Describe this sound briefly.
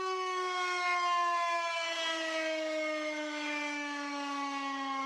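Darley STH-10A three-phase electric outdoor warning siren winding down. Its loud wailing tone falls slowly and steadily in pitch the whole time.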